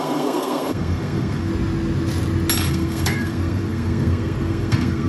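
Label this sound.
mechanical hum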